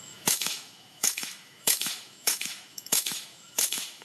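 Seven suppressed .22 LR pistol shots from a Ruger Amphibian and a High Standard HD Military, evenly spaced about two-thirds of a second apart. Each is a sharp crack with a short fading tail, and the two pistols sound the same.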